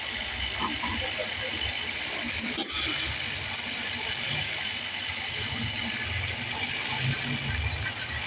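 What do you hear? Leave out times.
Chicken and potato curry sizzling steadily in a pan as its masala fries, a soft hiss with faint crackling.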